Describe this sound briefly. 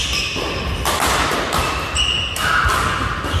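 Badminton rally.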